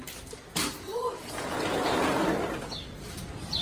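A sliding balcony door being opened: a sharp click about a second in as it is unlatched, then a swelling rush of sound for about a second and a half as the door slides open and outside air comes in.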